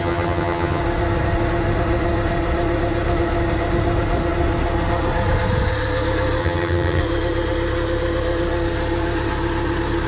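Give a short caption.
Tractor diesel engine running steadily at a constant speed, driving a PTO irrigation pump.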